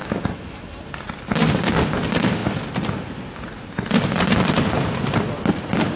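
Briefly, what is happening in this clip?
Fireworks display.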